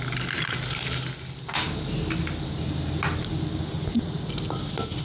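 Soaked urad dal being scraped with a steel spoon off a ceramic plate into a glass blender jar: the wet lentils slide and drop in, with several light clinks of the spoon against plate and jar.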